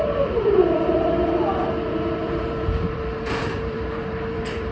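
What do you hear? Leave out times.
Meitetsu 2200 series electric train's inverter whine falling in pitch as it brakes at low speed, over a steady tone and rumble.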